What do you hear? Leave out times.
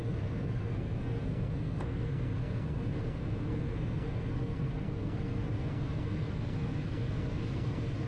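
Farm harvest machinery running steadily under load: a constant low engine rumble with a steady hum.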